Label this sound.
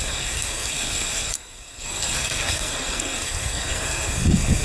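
insects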